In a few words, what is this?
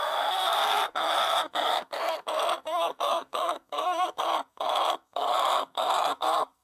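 chicken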